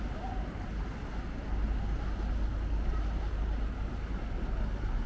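Outdoor city ambience: a steady low rumble, with a little higher noise over it, that grows louder about two seconds in.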